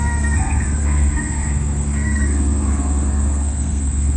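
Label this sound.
rooster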